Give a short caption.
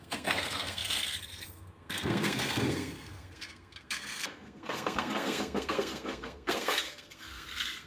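Crushed-stone coarse aggregate rattling and scraping over the wire mesh of metal test sieves shaken by hand to grade it. It comes in repeated spells.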